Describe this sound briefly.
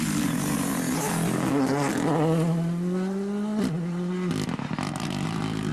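Rally cars driven flat out, engines revving hard in repeated rising sweeps that drop back at each gear change and as they brake for corners.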